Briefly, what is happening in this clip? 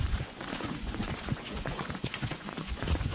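A horse's hoofbeats on a dirt forest trail, a steady run of short clicks, with brief low rumbles now and then and short fragments of voices.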